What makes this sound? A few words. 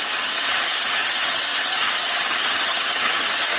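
welder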